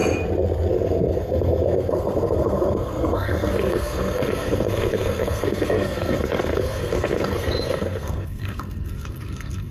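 Bialetti moka pot brewing, coffee gurgling up into the upper chamber with a dense crackle of small pops. The gurgling fades out about eight and a half seconds in.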